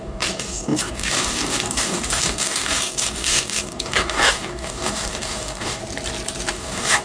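Small plastic bags of diamond-painting drills crinkling and rustling as they are handled and sorted, with irregular crackles.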